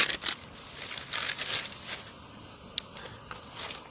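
Foil-laminate ration pouch crinkling and rustling as it is handled, in several short irregular bursts.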